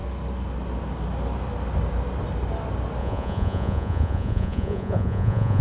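A motor vehicle engine running with a steady low hum over street traffic noise; the hum shifts up in pitch about three and a half seconds in.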